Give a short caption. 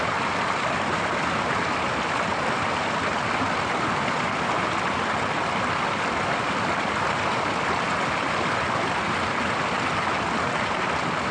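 Small clear stream spilling over a low weir into a shallow pool: a steady splashing rush of falling water.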